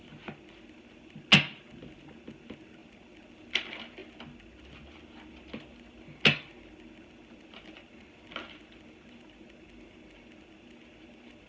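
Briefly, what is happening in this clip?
Tarot cards handled on a table: scattered sharp card snaps and taps.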